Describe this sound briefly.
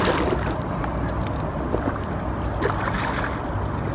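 Hooked striped bass thrashing at the surface in shallow water, splashing in several short bursts.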